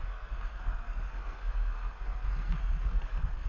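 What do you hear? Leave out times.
Fast river rapids rushing and splashing around a whitewater kayak as it crosses the current, over a steady low rumble.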